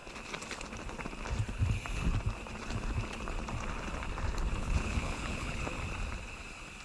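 Mountain bike riding over a rough dirt trail: tyres crackling over the ground and the bike rattling with many sharp clicks over bumps, over a steady high buzz. Wind starts buffeting the microphone about one and a half seconds in.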